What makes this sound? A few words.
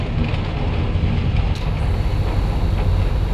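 diesel locomotive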